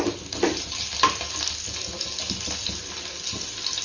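Cumin seeds, mustard seeds and chopped green chilies sizzling in hot oil in a kadai, with a spatula stirring and scraping against the pan; a few sharper scrapes stand out over the steady hiss.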